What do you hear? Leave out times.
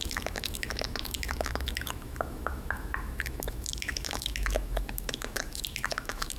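Close-miked ASMR mouth sounds.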